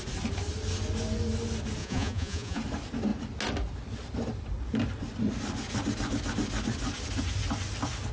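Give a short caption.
Repeated rubbing and scrubbing against a surface.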